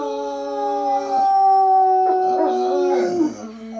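Dog howling: one long howl held for about three seconds, slowly falling in pitch, that wavers and drops lower before it stops near the end.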